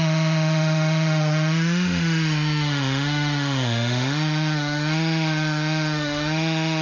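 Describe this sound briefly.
Large Stihl Magnum chainsaw running at full throttle as it cuts through a big maple log.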